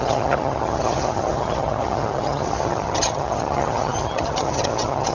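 A steel bricklaying trowel working mortar on top of a brick pier, with a run of short scrapes and taps in the second half over a steady outdoor background hiss.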